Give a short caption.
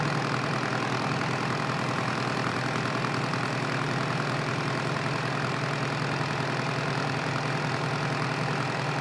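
1940s Kohler automatic electric light plant (generator set) starting on its own when a load is switched on: a few clicks.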